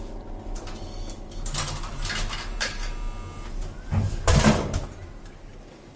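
Scattered handling noises, rustles and light knocks over a steady low hum, with a louder thud or knock about four seconds in.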